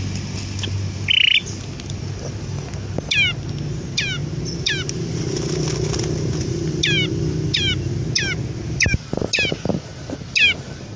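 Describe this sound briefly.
Small songbirds in a wire cage trap chirping again and again: many short, high chirps that fall in pitch, with louder sharp chirps in between.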